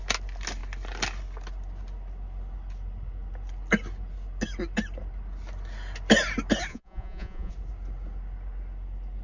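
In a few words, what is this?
snack bag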